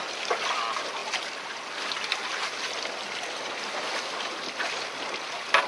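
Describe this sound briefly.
Sea water splashing and sloshing around a small fishing boat, a steady rushing wash.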